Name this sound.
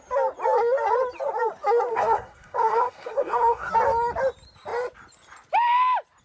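hound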